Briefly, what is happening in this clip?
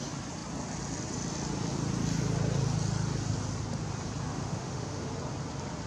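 Steady road-traffic noise, with a motor vehicle passing close by.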